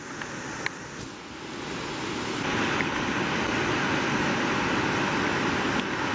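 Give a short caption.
Creek in flood rushing over rock slabs as whitewater rapids: a loud, steady rush of water.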